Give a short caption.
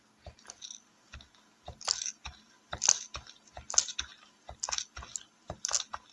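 Pump dispenser on a conditioner bottle pressed over and over, squirting conditioner into a plastic cup: many short clicks at an uneven pace.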